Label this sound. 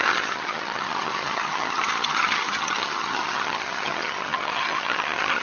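stream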